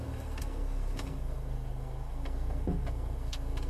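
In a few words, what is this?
car engine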